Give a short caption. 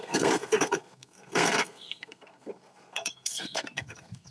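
Fired clay bricks being laid on mortar and knocked into place, brick striking brick with sharp clinks.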